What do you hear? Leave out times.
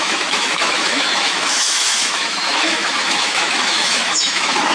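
Hino container truck's diesel engine working hard under load as the truck climbs a steep, wet grade.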